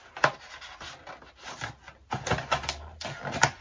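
Handling and opening a small cardboard box: a sharp tap about half a second in, then a run of light scratches, taps and scrapes on the cardboard through the second half.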